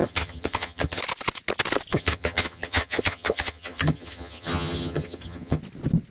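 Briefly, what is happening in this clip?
Steel shovel scraping into gravelly soil and broken rock and tipping the loads into a metal wheelbarrow.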